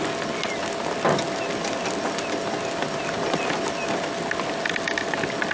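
Light rain falling, a faint steady hiss with scattered drops ticking close by, and a quick run of sharper drop ticks about four and a half seconds in.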